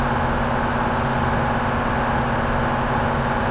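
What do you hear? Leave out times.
A trawler's engine running steadily while underway, a constant drone heard from inside the pilothouse.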